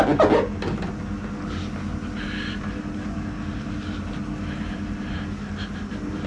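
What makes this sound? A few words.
hot tub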